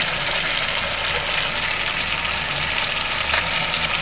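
Thick tomato-onion gravy frying in oil in a kadai, giving a steady, gentle sizzling hiss.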